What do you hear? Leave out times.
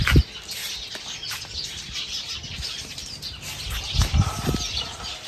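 Birds chirping steadily in the background.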